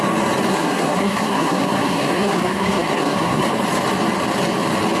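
Homemade single-jet propane burner firing up a steel burn tube: a loud, steady rushing roar from the propane jet flame.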